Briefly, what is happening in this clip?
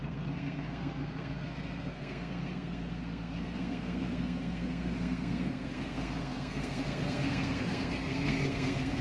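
Chevrolet 350 small-block V8 with a small cam in a 1984 C10 pickup, running at low speed with a steady low engine note that grows louder as the truck rolls closer.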